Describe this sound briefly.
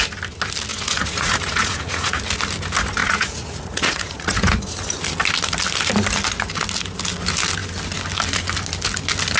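Blocks of gym chalk crushed and crumbled in bare hands: a dense, continuous crunching made of many small cracks and snaps as the blocks break into chips and powder.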